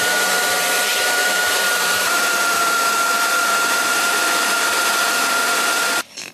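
Handheld hair dryer blowing steadily, a loud rush of air with a high whine in it. It cuts off suddenly near the end.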